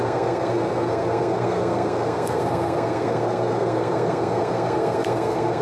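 Steady background hum in a small room, with a few faint clicks as washi tape is handled and pressed onto planner pages.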